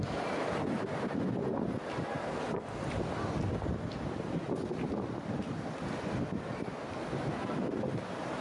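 Outdoor street ambience with wind buffeting the microphone over a steady hum of traffic, broken by scattered short knocks.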